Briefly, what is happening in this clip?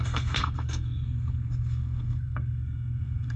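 Scattered rustling, scraping and clicking of toys and packaging being shuffled about in plastic storage bins, over a steady low hum.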